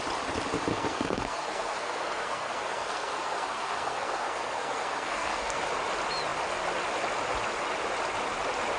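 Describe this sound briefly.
Shallow river running over stones.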